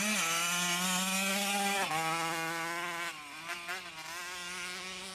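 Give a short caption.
1983 Honda CR50's 50cc two-stroke single-cylinder engine revving as the bike pulls away and rides.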